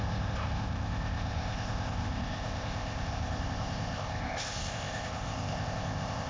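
Kenworth T800 log truck's diesel engine running steadily under load, driving the self-loader's hydraulic crane as it lifts a log; the engine note shifts a little near the middle. About four and a half seconds in, a steady hiss of air starts and keeps going.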